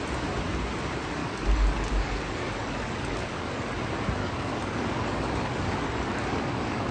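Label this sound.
rain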